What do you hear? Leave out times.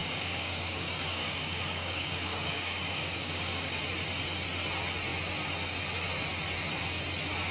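Steady hiss of a TIG welding arc running a pass on a carbon steel pipe joint, with a low hum underneath.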